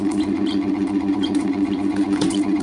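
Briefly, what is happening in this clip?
Young chicks peeping in short, high cheeps that fall in pitch, scattered throughout, over a louder steady mechanical hum that pulses rapidly.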